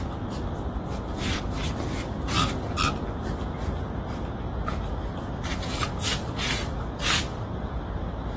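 A pin brush being drawn through a Shetland sheepdog's thick double coat: several brief rustling swishes at irregular intervals.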